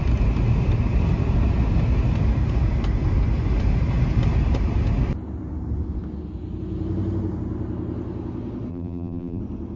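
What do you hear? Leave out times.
Loud, steady wind and road noise inside a car at expressway speed, with the windshield cracked and its loose molding flapping against the glass.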